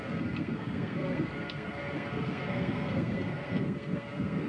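Wind buffeting the microphone over the steady drone of fire appliance engines running, with a few faint ticks.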